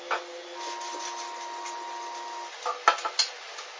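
Hands rubbing a vinyl stripe decal down onto the painted metal fuel tank of a Honda CG125, with a few sharp clicks and taps about three seconds in.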